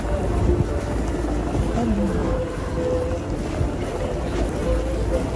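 Outdoor street ambience: a low steady rumble with faint voices of passersby talking in the distance.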